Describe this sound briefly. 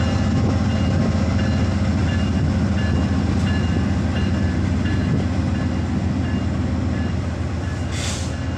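GE P42DC diesel-electric locomotive pulling a passenger train away from a standstill.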